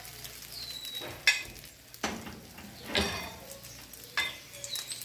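Egg omelette mixture sizzling in a non-stick frying pan over a gas flame, while a metal spoon spreads it and scrapes against the pan and bowl: four or five short scrapes and clinks about a second apart.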